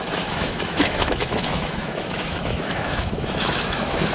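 Dry soybean stalks and pods rustling and crackling in quick, irregular clicks as someone pushes through a standing bean field, with wind buffeting the microphone.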